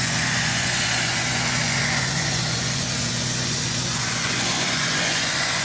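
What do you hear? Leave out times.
Wet abrasive blasting of steel girders: a steady, loud hiss of grit and water jetting from the blast nozzle, over the steady drone of the trailer-mounted air compressor's engine.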